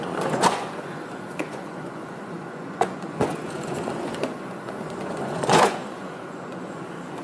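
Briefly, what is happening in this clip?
Hoover Concept One upright vacuum running as it is pushed from carpet onto a hardwood floor, with a steady rushing noise and several sharp knocks and clatters from its wheels and head crossing the floor.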